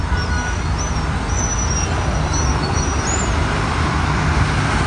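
Road traffic: a line of cars driving slowly past, with a steady rumble of engines and tyres. Faint short high chirps sound over it now and then.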